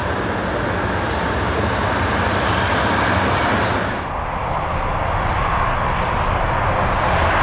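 Steady rumble and road noise of heavy trucks, dipping briefly a little after four seconds in, then running on as highway traffic.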